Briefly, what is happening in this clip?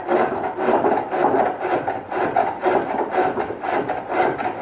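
A turning chisel cutting a spinning wooden workpiece on a foot-powered pole lathe, a rhythmic shaving and scraping as the cord drives the wood back and forth.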